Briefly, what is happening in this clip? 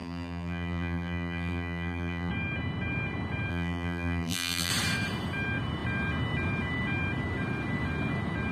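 Blue Star Naxos ferry's engines and propellers running with a steady rumble as the wash churns the harbour water, while a high multi-tone warning signal beeps on and off as the stern ramp lifts.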